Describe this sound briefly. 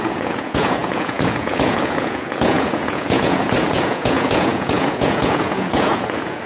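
Fireworks going off in quick succession.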